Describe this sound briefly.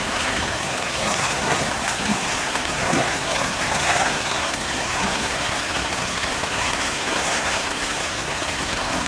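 Asian elephant splashing in a shallow concrete pool, over a steady rush of running water.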